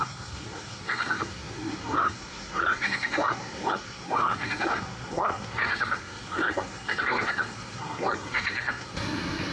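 Frogs croaking in a chorus: a series of short calls, some single croaks and some quick rattling trills, repeated over about eight seconds before stopping near the end.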